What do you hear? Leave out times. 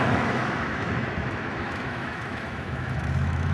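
A car engine running over a steady rushing noise.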